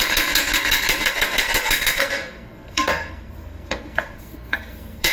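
Small hammer rapidly tapping a handle rivet from inside an aluminium pressure cooker, about seven ringing strikes a second, peening the rivet against a dolly held outside so the joint will not leak. The hammering pauses after about two and a half seconds for a few single taps, then resumes fast near the end.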